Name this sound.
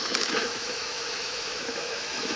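fire hose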